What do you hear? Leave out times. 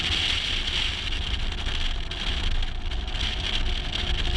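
Wind rumbling on a microphone mounted outside a moving 1956 Mercedes-Benz 300 SL, with the car's straight-six engine heard faintly. The engine note climbs slowly a few times as the car accelerates.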